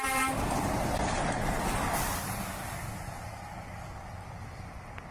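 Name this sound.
truck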